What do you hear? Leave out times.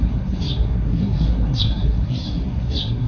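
A small bird chirping over and over.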